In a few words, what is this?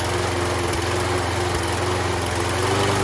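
lawn mower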